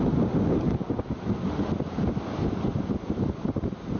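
Sikorsky H-60 Black Hawk-family military helicopter flying past, its rotor giving a rapid, fluttering chop, mixed with wind buffeting the microphone.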